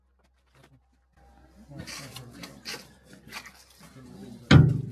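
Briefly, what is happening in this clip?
Heavy thumps.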